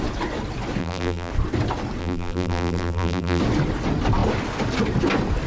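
Small boat under way at slow trolling speed: outboard motor running with water washing and slapping against the hull, and two sharper slaps about three and a half and four and a half seconds in.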